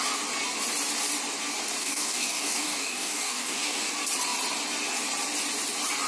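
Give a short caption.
Thin plastic bags rustling and crinkling now and then as a small child's hands pick leafy greens out of them, over a steady background noise.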